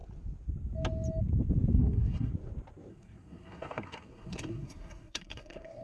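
Scattered knocks and thuds on a boat's fiberglass deck as a freshly gaffed king mackerel and the gaff are handled, with muffled rubbing on the microphone about one and a half seconds in. A steady high tone sounds briefly about half a second in and again for over a second near the end.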